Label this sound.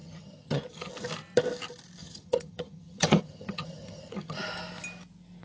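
sewing machine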